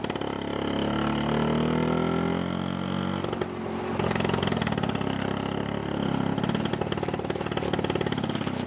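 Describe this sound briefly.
Vespa PTS scooter's two-stroke single-cylinder engine running under way, its pitch repeatedly climbing and falling with the throttle.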